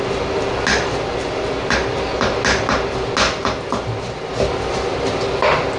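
Wooden spatula knocking against a wok while turning fried rice: about ten sharp, irregular clacks, the loudest about five and a half seconds in.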